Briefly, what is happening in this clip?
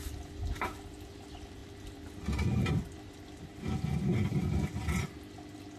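Broom sweeping leaf and twig debris across a concrete path: a few light scattered clicks.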